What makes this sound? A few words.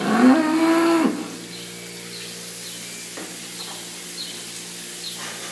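cow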